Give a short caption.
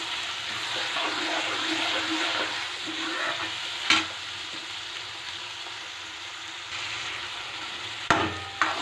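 Chopped onions and tomatoes sizzling in hot oil in a steel kadai while a steel ladle stirs them, scraping the pan. Several sharp knocks ring out where the ladle strikes the pan.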